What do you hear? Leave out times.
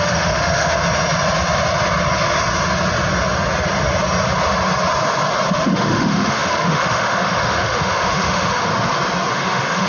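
Jet engines of Airbus A320 airliners running steadily as they move on the runway.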